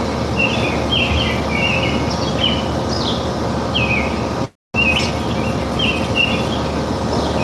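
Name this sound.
bird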